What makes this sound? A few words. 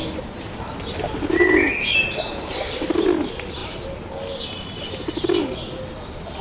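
pigeon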